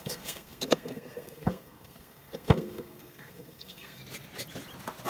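A few scattered clicks and knocks from a plastic oil jug and a cut plastic-bottle funnel as engine oil is poured into a tractor's filler. The loudest knock comes about two and a half seconds in and rings briefly.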